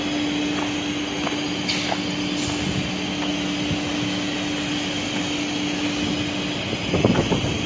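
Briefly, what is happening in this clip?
Steady drone of cement-plant machinery.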